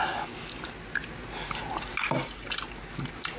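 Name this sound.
spoon and bowl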